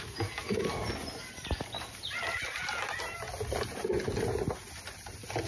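Rustling of leaves and cardboard with scattered light clicks as mud crabs are handled and packed from a plastic basin into a cardboard box.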